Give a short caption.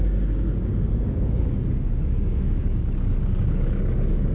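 Motorcycle engine idling: a steady low rumble with no change through the stretch.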